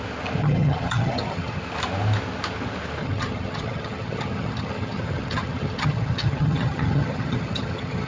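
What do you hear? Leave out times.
Phillips screwdriver driving screws into a radiator fan motor's mount on a plastic fan shroud: scattered irregular clicks and ticks of metal on metal, with a few short low knocks against the shroud.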